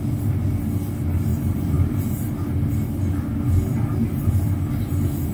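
Hand-held gas torch burning steadily with its flame on a brass lattice panel: a loud, even, low rushing rumble.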